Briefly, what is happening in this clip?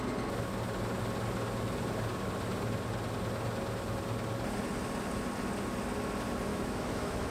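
Claas Trion 720 combine harvester running under load while cutting winter barley: a steady drone of its Cummins engine and threshing machinery with several steady whining tones.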